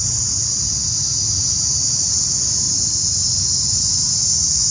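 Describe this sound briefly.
Steady, high-pitched chorus of buzzing insects, with a steady low rumble beneath.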